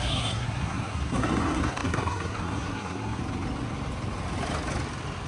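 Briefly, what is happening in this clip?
Tractor engines running steadily.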